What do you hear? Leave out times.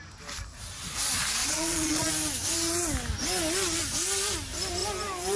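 Engine of an aerobatic radio-controlled model airplane in flight, its pitch rising and falling again and again as the throttle is worked through 3D manoeuvres.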